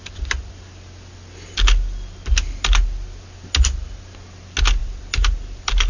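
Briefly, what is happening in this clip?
Slow typing on a computer keyboard.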